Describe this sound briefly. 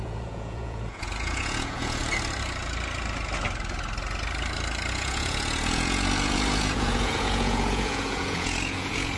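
Diesel engines of a JCB 3DX backhoe loader and a Massey Ferguson tractor running at a steady idle.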